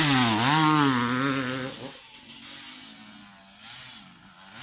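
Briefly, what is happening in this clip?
Enduro dirt bike engine revving hard as the bike climbs and jumps the crest close by.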